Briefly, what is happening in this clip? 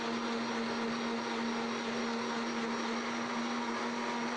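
Electric countertop blender running steadily as it purées watermelon into juice.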